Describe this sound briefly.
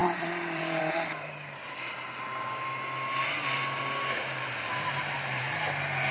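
Rally cars racing past on the road one after another, engines revving hard and changing pitch through the gears.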